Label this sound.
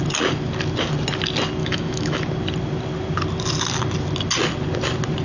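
eating fries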